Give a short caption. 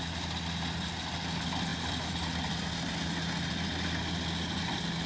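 Kubota crawler combine harvester's diesel engine running steadily under load while cutting and threshing rice, a constant low engine hum with the even mechanical whirr of the header and threshing works over it.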